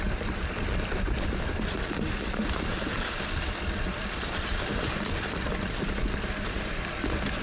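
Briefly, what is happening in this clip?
Mountain bike riding fast over a dry dirt trail: constant tyre noise and crunching with scattered knocks and rattles from the bike, under a heavy rumble of wind on the microphone.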